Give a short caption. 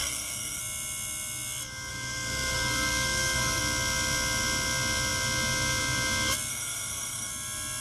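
Ultrasonic tank running: a loud, steady buzzing hiss from the water with many steady high tones, the hiss of cavitation as bubbles form in the liquid. The sound shifts abruptly several times.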